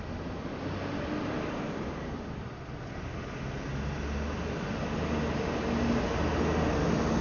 Bridlington, UK - Bridlington ... downtown ... soundscape ...
Bridlington soundscape ... traffic ... arcade ... voices ... two road sweepers push their carts by ... bird calls ... herring gull ... pied wagtail ... open lavalier mics clipped to hat ...